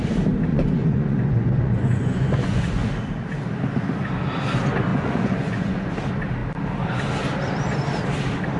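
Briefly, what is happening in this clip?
Cabin noise inside a Tesla electric car moving slowly.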